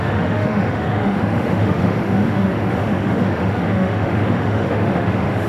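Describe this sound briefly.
Class 55 Deltic locomotive's twin Napier Deltic two-stroke diesel engines running under way, heard in the cab together with wheel and track noise.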